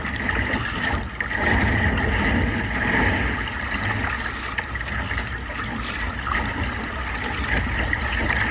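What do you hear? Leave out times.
Strong gusty wind buffeting the microphone over the steady splash and slap of choppy waves against a kayak's hull, with the splashes of paddle strokes. The level rises and falls with the gusts.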